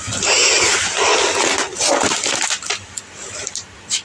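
Close handling noise: rustling and crinkling with many sharp clicks, busiest from about a half to three seconds in, then a few scattered clicks.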